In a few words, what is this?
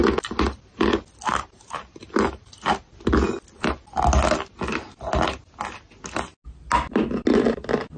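chalk eating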